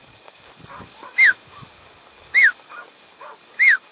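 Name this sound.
dog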